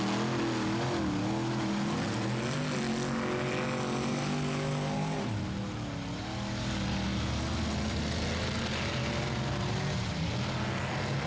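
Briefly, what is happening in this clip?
Mud-bog truck engine held at high, steady revs while the big tires spin in deep mud.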